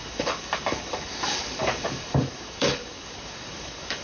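Marker pen writing on paper in short scratchy strokes, with two louder taps of the pen a little past halfway.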